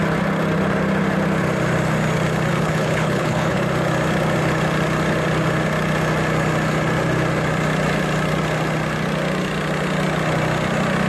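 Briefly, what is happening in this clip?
Portable bandsaw mill's engine idling.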